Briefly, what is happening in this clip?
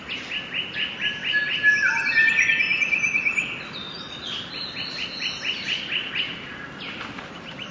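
Wild birds singing.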